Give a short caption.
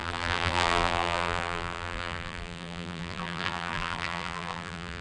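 Small waves washing onto a pebble beach, rising and falling in four surges.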